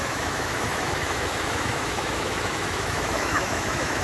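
Water rushing and churning as it pours into a drinking-water reservoir, a steady loud rush with a deep low rumble underneath: the inflow that is filling the tank.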